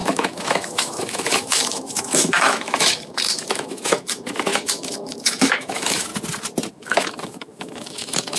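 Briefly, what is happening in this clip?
Cardboard box flaps, foam packing and plastic wrap being handled during unpacking: irregular crinkling, rustling and tearing, with scattered sharp clicks and knocks.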